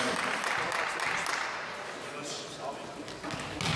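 A volleyball striking the floor and hands in a large sports hall: several sharp, echoing thumps over crowd chatter, with a sudden louder burst of noise near the end as play starts.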